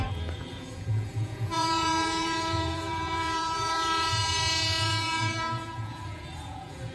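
Horn of a WAG12B electric freight locomotive sounding one long blast of about four seconds, starting about one and a half seconds in and fading at the end, over a low rumble.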